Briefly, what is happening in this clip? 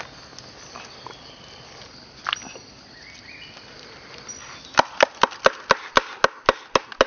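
Scattered scrapes and light knocks of a knife working at the mouth of a bamboo cooking tube.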